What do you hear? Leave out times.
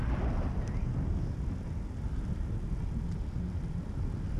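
Wind buffeting the microphone of a moving bicycle, a steady, rough rumble weighted low.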